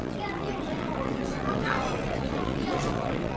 Pl. Camille Jullian ambiance, atmosphere
Captation ZOOMH6
9 August 2022, ~16:00